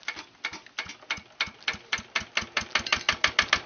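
A small belt-drive stationary engine starting up: its firing beats come slowly at first, about three a second, then quicken and grow louder as it picks up speed.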